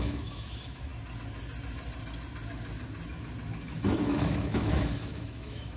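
Sewing machine stitching in two short runs, a brief one at the start and a longer one from about three and a half seconds in, over a steady low motor hum.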